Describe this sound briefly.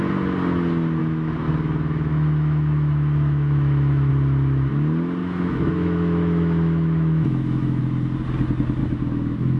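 Turbocharged 2.0-litre four-cylinder of a Stage 2 VW Golf GTI Mk6 with a 3-inch catless downpipe and Magnaflow cat-back exhaust, heard from inside the cabin while driving. The exhaust note climbs in pitch as the car accelerates and falls back sharply several times at gear changes.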